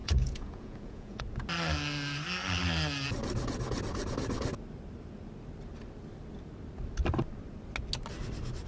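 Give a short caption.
A string of small handcrafting sounds at a workbench.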